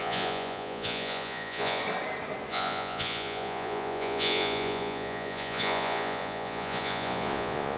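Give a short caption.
Hand tools striking steel concrete-pole moulds.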